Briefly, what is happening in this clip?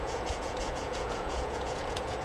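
Black marker working on a paper journal page: a run of quick light ticks and scratches.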